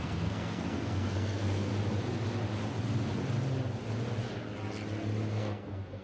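A pack of race trucks' turbodiesel engines running hard at speed: a loud, dense roar over a deep engine drone, with one sweep falling in pitch near the middle and a brief dip about five and a half seconds in.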